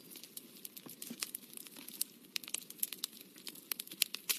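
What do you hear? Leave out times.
Fine painting tool dabbing and scratching on watercolour paper close to the microphone.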